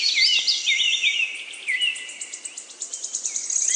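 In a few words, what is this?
birds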